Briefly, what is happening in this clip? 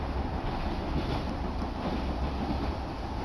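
Electric local train running at speed, heard from inside the passenger car: a steady rumble of wheels on track, with the clickety-clack of the wheels passing over rail joints.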